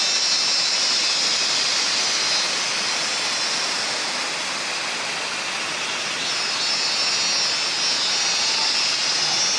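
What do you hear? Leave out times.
Cicada chorus in tropical rainforest.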